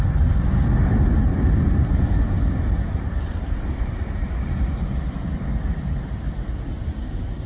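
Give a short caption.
Boeing 767 freighter's twin jet engines at takeoff power: a loud rumble with a whine as it runs down the runway.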